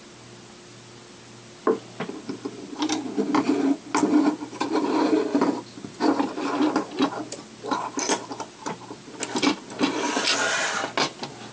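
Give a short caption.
Close handling noises as fingers work a small resistor and a toy's circuit board with its wires: irregular light clicks, taps and rubbing.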